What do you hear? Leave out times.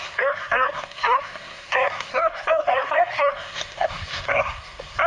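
Beagles baying on a running trail in a rapid string of short, pitched barks.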